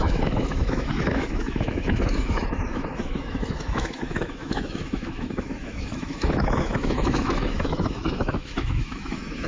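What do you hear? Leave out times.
Electric enduro mountain bike running down a rough trail.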